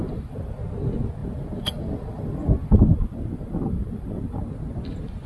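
A single sharp click about one and a half seconds in: a golf club striking a Nike RZN MS Tour ball on a short chip, a strike the golfer judges not completely clean. A low, uneven rumble runs underneath, loudest just after the strike.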